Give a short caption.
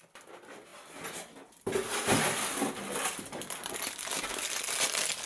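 Clear plastic bag wrapped around a band saw crinkling and rustling as it is handled and pulled about, along with polystyrene foam packaging being moved.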